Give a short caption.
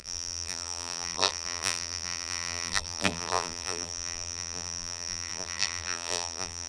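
Insects droning in a steady, high-pitched buzz, with a scattering of short, sharp knocks and rustles over it.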